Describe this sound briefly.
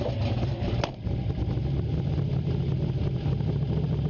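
Turbocharged 435ci Windsor V8 drag-car engine running at idle: a loud, steady, low rumble with no revving, heard from inside the car.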